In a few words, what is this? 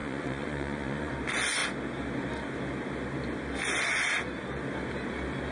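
air puff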